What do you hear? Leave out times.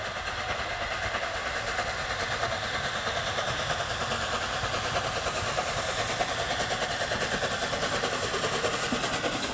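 LNER A3 Pacific steam locomotive Flying Scotsman running under steam, its exhaust getting louder as it approaches and draws level.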